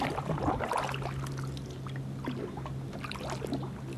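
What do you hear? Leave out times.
Kayak paddle strokes in calm water.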